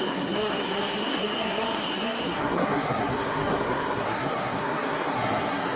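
Steady mechanical noise, a broad hiss and rumble with faint steady tones, that changes character abruptly about two and a half seconds in.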